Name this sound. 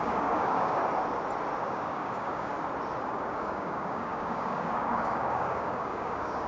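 road traffic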